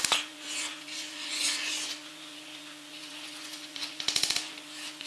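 Chalk scratching and tapping on a chalkboard as a diagram is drawn: quick runs of short taps at the start and again about four seconds in, with longer scratchy strokes between.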